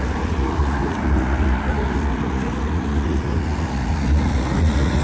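City street traffic: cars driving on the road alongside, a steady low rumble that grows louder near the end.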